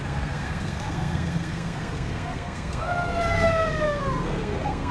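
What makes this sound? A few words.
traffic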